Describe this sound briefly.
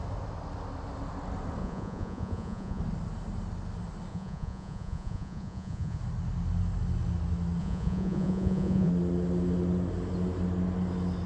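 Motor vehicle engine running.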